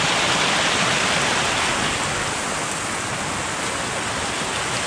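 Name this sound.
stream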